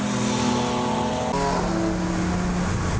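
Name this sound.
car engine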